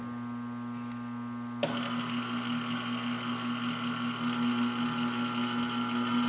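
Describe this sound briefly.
Buehler Beta grinder-polisher with its Vector power head, running over a steady low hum.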